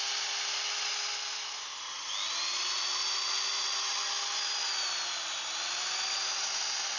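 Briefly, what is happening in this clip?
Electric hand drill running with a steady whine as its bit bores through the metal ferrule of a pressure-cooker handle.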